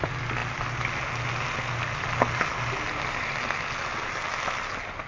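Slices of SPAM sizzling in a hot skillet: a steady frying hiss with scattered sharp crackles and pops. It grows fainter about four and a half seconds in.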